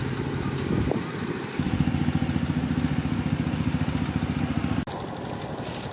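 A small engine running with a fast, even pulse. It dips briefly about a second in, comes back louder, and stops suddenly near the end.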